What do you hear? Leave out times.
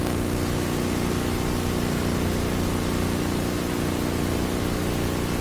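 A steady low hum made of several fixed tones, with a faint hiss over it.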